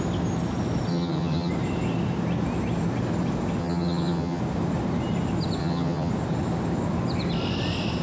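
Outdoor ambience: a steady low background hum with faint, scattered bird chirps and short trills.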